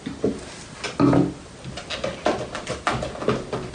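Spoons stirring thick slime in glass bowls: faint scraping and light taps against the glass. There is one louder short sound about a second in, and a few soft knocks near the end.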